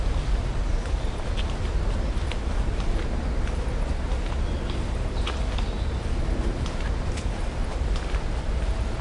Heron Island, Reading, UK - Walking to Caversham Weir
A short walk from the bridge over the brook at Heron Island (location marked on the map) to Caversham Weir (spaced pair of Sennheiser 8020s with SD MixPre6).
18 September 2017, 12:30